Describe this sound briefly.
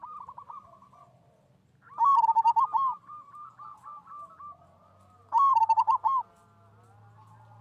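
Local zebra dove (perkutut) singing.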